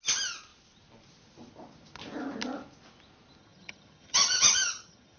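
Rubber squeaky bone toy squeezed under a foot: one loud, high squeak falling in pitch near the start, then two quick squeaks about four and a half seconds in. A softer, lower sound comes in between, about two seconds in.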